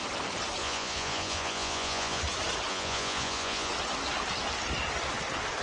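Shallow, fast-moving creek water rushing steadily, with two brief low thumps about two and a half seconds apart.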